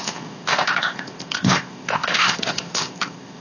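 Plastic-packaged Scentsy wax bars being handled and sorted by hand: faint, scattered light clicks and rustles of the plastic packs, with a soft thump a little under two seconds in.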